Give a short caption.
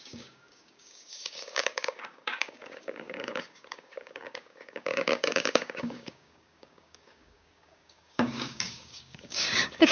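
Paper and cardboard tearing and rustling as an iPhone 13 Pro box is unsealed and its lid worked off, in a string of separate bursts.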